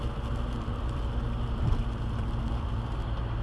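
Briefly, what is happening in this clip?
Steady road noise heard from inside a car driving on a wet highway in rain: a low drone with the hiss of tyres on wet pavement and a faint steady tone.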